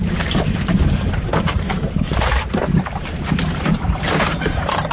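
Steady low wind rumble on the microphone aboard a small boat at sea, with scattered sharp clicks and knocks from plates, a pot and a cup being handled and people shifting on the wooden deck.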